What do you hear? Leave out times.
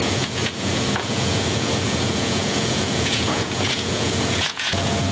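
Steel cargo tie-down chain being handled and fitted to a chain tensioner on the aircraft's metal floor, with scattered clinks.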